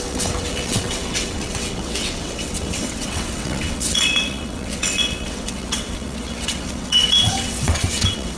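Puppy's claws clicking and tapping on a hardwood floor as it moves about with a slipper in its mouth, with a few louder knocks near the end.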